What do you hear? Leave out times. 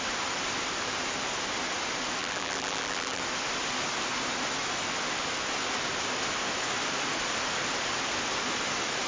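Light rain falling steadily, an even hiss of many small raindrops.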